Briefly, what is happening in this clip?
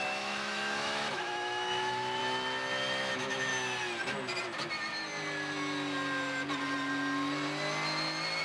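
Porsche 911 (992) GT3 Cup car's flat-six engine heard from inside the cockpit at racing pace, its pitch climbing hard through upshifts and dropping under braking and downshifts, several times over.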